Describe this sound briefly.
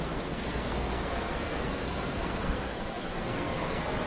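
Steady rush of falling and splashing water from the pool fountains and spouts of an indoor water park, echoing in the large hall.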